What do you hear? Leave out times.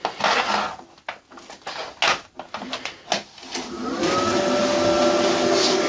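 Clicks and knocks of a power plug being handled and pushed into a socket.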